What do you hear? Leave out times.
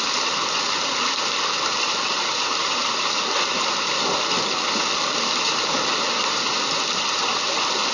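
Hail mixed with rain pouring down on lawns and pavement: a steady, dense hiss with an occasional sharper tick of a hailstone striking.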